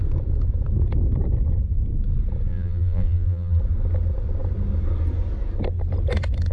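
Bicycle rolling over dry packed dirt, heard on a bike-mounted action camera: a steady low rumble of tyre and wind noise, with a quick run of sharp clicks and rattles near the end.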